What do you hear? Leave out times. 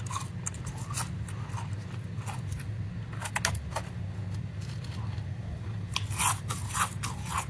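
Powdery ice crunching and crackling as gloved hands squeeze and pack it, in quick irregular crackles that thicken at times, over a low steady hum.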